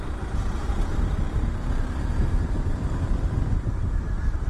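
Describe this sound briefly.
Motorcycle engine running as the bike is ridden over a rough dirt road, its pitch rising and falling with the throttle over a heavy, steady low rumble.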